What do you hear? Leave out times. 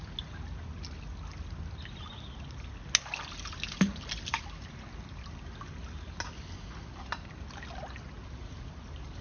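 Shallow river water splashing and sloshing as a hand rummages through the gravel riverbed and rubber boots wade.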